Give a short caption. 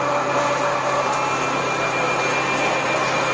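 Richpeace three-deck automatic single-needle quilting machine running: a steady mechanical whir of its motors with a thin high whine.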